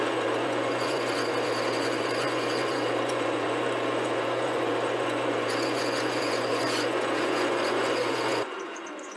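Metal lathe running, its chuck spinning a brass hose barb while the tool bit takes light turning cuts: a steady whir and hum with a scraping cutting noise. The sound drops off sharply near the end.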